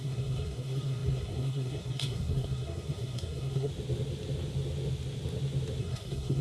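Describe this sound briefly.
Cooking at a small woodstove: a steady low rumble under a pan of vegetables frying.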